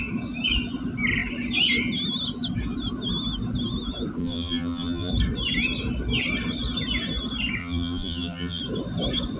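American robins at the nest calling: a fast run of high, repeated chirps with some falling notes, as an adult robin arrives over its gaping chicks.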